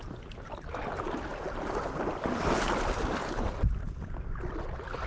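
Water splashing and sloshing as a shot drake pintail is lifted out of the water, with wind rumbling on the microphone and a low bump about three and a half seconds in.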